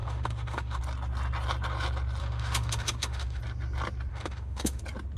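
Dog eating from a collapsible plastic bowl: irregular crunches, clicks and scrapes against the bowl. A steady low hum runs underneath.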